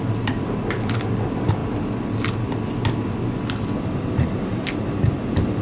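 About a dozen irregular soft clicks and taps as a peeled banana is broken by hand into chunks that drop into a clear plastic chopper bowl, over a faint steady hum.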